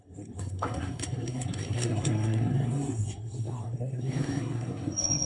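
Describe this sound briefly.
Indistinct voices over a steady low hum.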